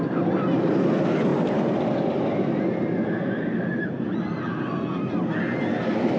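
Nitro, a 2001 Bolliger & Mabillard steel hyper coaster, sends a loaded train rolling along its track with a loud, steady roar. Riders' screams come faintly over it. The noise dips briefly about three and a half seconds in.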